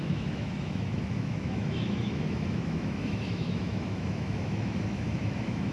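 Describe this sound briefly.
Steady low outdoor rumble, even in level throughout, with a few faint, brief high tones sounding over it.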